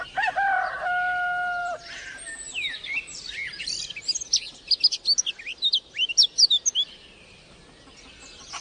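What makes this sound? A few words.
rooster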